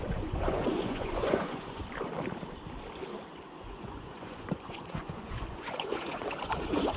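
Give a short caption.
Flowing creek water with wind on the microphone.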